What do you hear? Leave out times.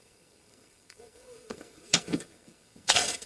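Handling sounds from a Dremel 3000 rotary tool's opened motor housing: a few sharp clicks and a brief scraping rustle of plastic and metal as the armature is slid out of it.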